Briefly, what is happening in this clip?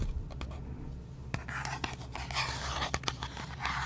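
Fingernails tapping and scratching on a small cardboard skincare box held close to the microphone: a long run of quick light taps and scrapes.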